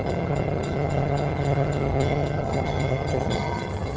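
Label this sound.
diesel locomotive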